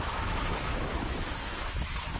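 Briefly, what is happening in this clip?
Skis hissing and scraping through soft spring corn snow on a fast descent, with wind buffeting the microphone.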